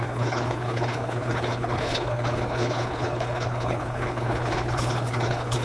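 A steady low hum with a constant rushing noise behind it, unchanging throughout.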